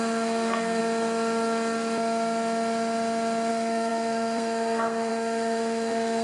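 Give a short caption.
Woodworking jointer running with a steady motor hum.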